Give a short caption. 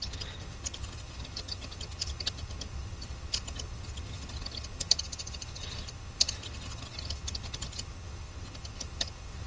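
Typing on a computer keyboard.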